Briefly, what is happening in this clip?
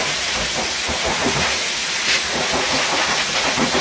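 High-powered pet grooming dryer blowing a steady, loud rush of air through its hose, the sound shifting a little as the nozzle is moved through a wet dog's coat.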